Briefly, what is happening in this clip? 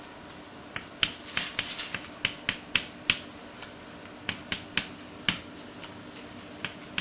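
Chalk on a blackboard.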